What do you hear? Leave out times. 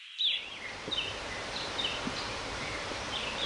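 Small songbirds singing in quick chirps and trills.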